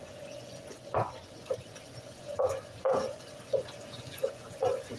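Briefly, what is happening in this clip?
Wooden spatula scraping and knocking against a square nonstick skillet, stirring diced chicken frying in oil, with a faint steady sizzle underneath.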